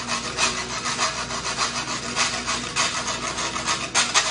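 Metal box grater rasped in quick, even strokes, about four a second.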